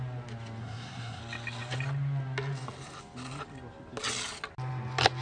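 Cooking sounds: a utensil stirring and scraping in a pan with a light sizzle, over a steady low hum, then two sharp knocks near the end.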